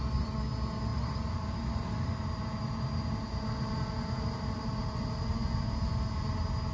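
SG906 Pro quadcopter's propellers whining steadily in flight, a high tone holding nearly level over a hiss.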